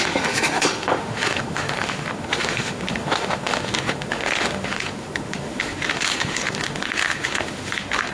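Crinkling and rustling of a sterile glove pack's paper-and-plastic wrapper being handled, a run of irregular short crackles.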